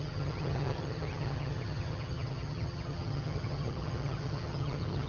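A bird calling in quick runs of short high chirps, two runs, about a second in and near the end, over a steady low hum.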